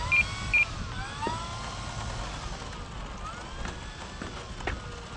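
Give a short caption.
A thin whine with several pitches that slowly rises and falls.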